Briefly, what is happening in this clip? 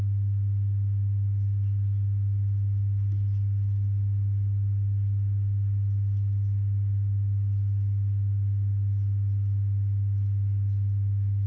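Steady low electrical hum: one deep constant tone with fainter overtones above it, unchanging throughout.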